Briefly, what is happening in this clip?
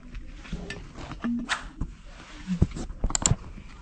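Hiking boots scuffing and knocking on bare volcanic rock during a steep scramble.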